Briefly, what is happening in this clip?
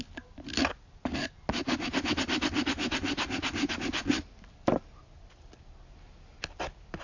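Power drill driving screws into pallet boards.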